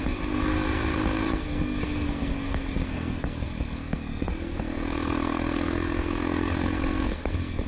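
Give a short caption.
Single-cylinder dual-sport motorcycle engine running while riding a dirt road, its pitch climbing as it pulls through the gears and dropping at each shift, with wind rumbling on the helmet-mounted microphone.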